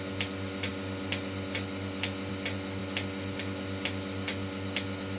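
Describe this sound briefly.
Portable bucket milking machine running during milking.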